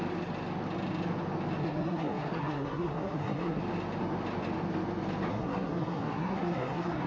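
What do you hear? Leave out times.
Vibrating table for casting concrete paver blocks running: a steady, unchanging hum with a dense rattle over it.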